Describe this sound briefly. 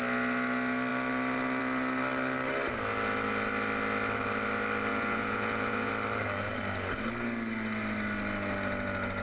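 Racing motorcycle engine heard from onboard the bike, held at high revs with a few short breaks in its note.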